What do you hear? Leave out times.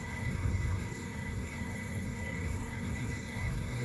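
IBM PC Server 315 running steadily while it boots: an even whir of cooling fans and spinning drives with a thin high tone and a low hum over it.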